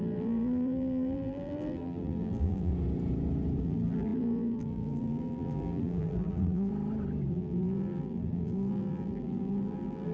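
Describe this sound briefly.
Car engine on an autocross run, revving up hard and easing off again and again.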